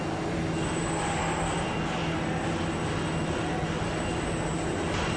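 Steady mechanical noise of an automated assembly line, with a constant hum under it.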